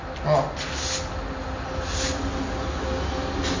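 Three brief rubbing swipes across a dusty, freshly sanded plaster render wall, showing loose dust still coming off it, over a steady low background rumble.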